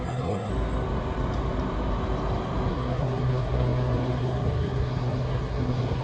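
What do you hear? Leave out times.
Southeastern Class 395 "Javelin" electric multiple unit pulling away from the platform: a steady low electric hum and rumble.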